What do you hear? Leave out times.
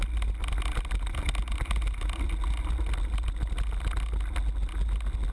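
Mountain bike rolling over a stony dirt track, heard from a handlebar-mounted camera: a steady low rumble of wind buffeting and vibration, with constant small rattles.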